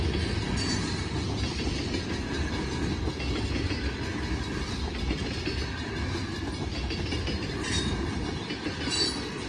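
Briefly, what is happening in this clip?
Freight train's open hopper cars and tank cars rolling past at a grade crossing: a steady rumble of steel wheels on the rails.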